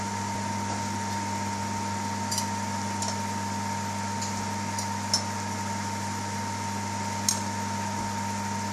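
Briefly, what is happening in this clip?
Wooden spoon stirring onion paste and spices in a metal frying pan.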